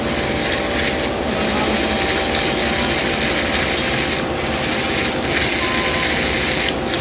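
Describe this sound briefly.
Motorised toy tarantula crawling, its motor and gears whirring and clicking, in spells broken by several short pauses.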